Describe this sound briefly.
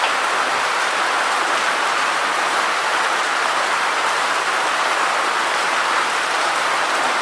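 Steady rain falling on wet concrete and ground, an even hiss with a few sharp ticks of single drops now and then.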